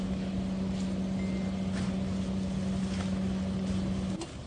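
A motor's steady drone, one constant hum over a low rumble, that cuts off suddenly shortly before the end, with a few faint clicks.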